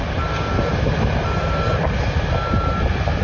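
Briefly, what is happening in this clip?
Farm harvest machinery running steadily, with wind buffeting the microphone.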